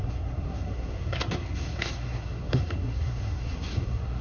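Onion powder shaken from a plastic seasoning shaker and the shaker handled: a few soft clicks and rattles over a steady low hum.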